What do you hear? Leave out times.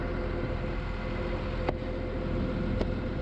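Motor grader's diesel engine running steadily at a constant speed.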